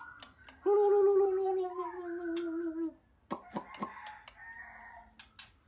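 White-rumped shama singing: clear whistled notes at the start, then a long, slightly falling low call, the loudest sound, from about one to three seconds in. Sharp clicks follow a little past three and a half seconds, then a softer warbled phrase and two more clicks near the end.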